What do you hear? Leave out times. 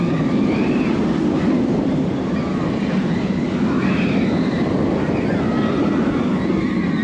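Steady rush of wind and wheel noise from a B&M wing coaster train running at speed, heard from the front row. Riders' voices rise and fall over it in shouts and screams.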